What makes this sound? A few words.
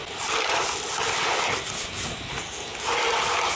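scissors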